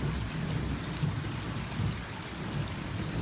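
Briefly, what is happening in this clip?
Steady rain, a continuous hiss of drops falling on leaves and lawn.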